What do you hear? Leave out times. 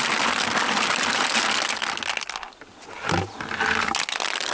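Footsteps brushing through tall grass and leaves.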